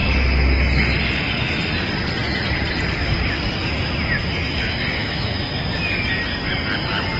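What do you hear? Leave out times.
Tropical forest ambience: a steady high-pitched insect drone, with scattered short bird chirps and a couple of brief buzzing trills.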